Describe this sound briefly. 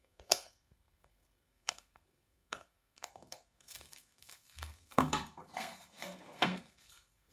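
Scattered sharp plastic clicks and taps as baked eyeshadows are pried out of a plastic palette with a metal tool.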